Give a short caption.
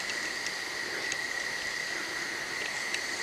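Steady chorus of night insects, a continuous high-pitched trill.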